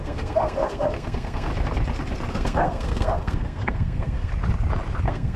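A dog barking a few times at a passing mountain biker, over a steady low rumble of wind on the camera's microphone.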